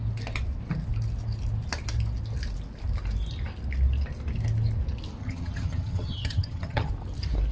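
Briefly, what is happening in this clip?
Two Chinese Crested dogs chewing raw meaty bones: scattered wet clicks and small crunches of teeth on bone.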